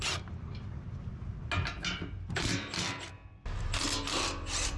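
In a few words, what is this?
handling noise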